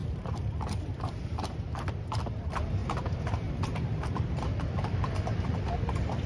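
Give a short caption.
Hooves of a pair of carriage horses clip-clopping on a paved street as they pull a calèche along, a quick, uneven run of sharp clops over a steady low rumble of the moving carriage.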